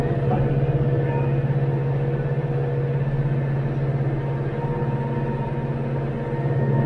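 Branson 5520 tractor's diesel engine running steadily under load, driving a Titan 1206 rotary cutter (brush hog) through ditch grass: a steady low drone that eases slightly about four and a half seconds in and picks up again near the end.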